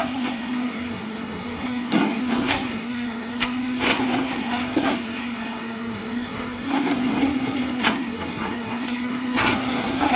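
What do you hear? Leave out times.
JCB tracked excavator working: its diesel engine runs with a steady hum while the bucket scrapes and breaks through stony ground in repeated knocks, cracks and crunches.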